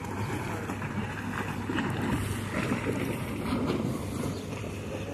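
Wind noise on the microphone over the low wash of a calm sea: a steady, even rumble with no distinct events.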